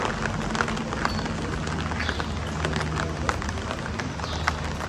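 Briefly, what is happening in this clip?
Ambience of a wet cobblestone street: footsteps and scattered light taps and drips, over a low steady hum.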